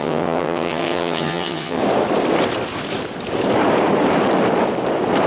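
Wind buffeting the microphone over the wash of the sea around a boat: a loud rushing noise that swells and eases.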